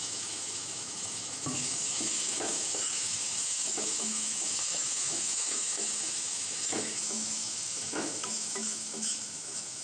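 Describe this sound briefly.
Onion, spice and tomato masala frying in oil in a pan, sizzling, while a stirring utensil scrapes and knocks against the pan.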